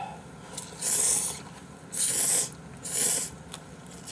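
Three short slurps of ramen noodles, about a second apart.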